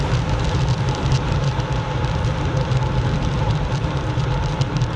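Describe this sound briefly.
Wind rushing over the microphone of a bike-mounted action camera, mixed with the steady rumble of bicycle tyres on a rough lane during a fast downhill, with occasional sharp knocks from bumps in the road surface.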